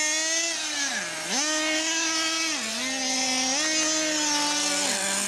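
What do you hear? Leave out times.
Radio-controlled motorcycle's motor running, its pitch rising and falling over and over as the throttle is opened and closed through the turns.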